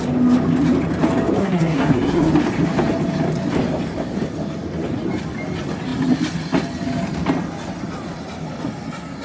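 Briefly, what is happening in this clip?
Steam-hauled passenger coaches rolling slowly past close by, their wheels clicking and clattering over the rail joints.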